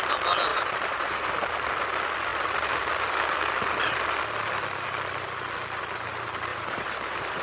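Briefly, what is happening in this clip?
Car driving at steady speed: continuous road and engine noise.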